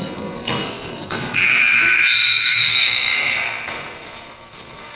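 Gym scoreboard buzzer giving one long, steady blare of about two seconds, starting about one and a half seconds in. It follows a few basketball bounces on the hardwood floor.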